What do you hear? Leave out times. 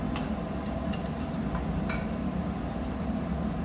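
Steady low machinery hum, with scattered light clicks and taps of a screwdriver and wires being worked in a plastic junction box.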